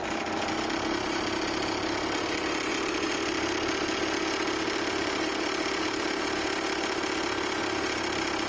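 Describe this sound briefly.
Stuart Meteor model steam engine running at high speed on steam, a rapid, even mechanical clatter that holds steady.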